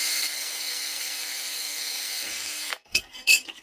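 DeWalt cordless drill running at a steady whine while drilling through a metal plate, then stopping abruptly about three seconds in. A few sharp clicks and one loud knock follow.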